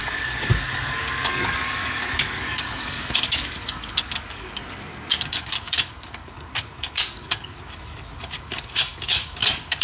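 Irregular small metal clicks and taps from hands working a metal cable connector into the knockout of a steel breaker panel, among the wires. The clicks come sparsely at first and bunch up, louder, near the end.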